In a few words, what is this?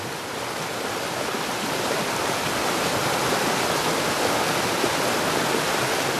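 rushing noise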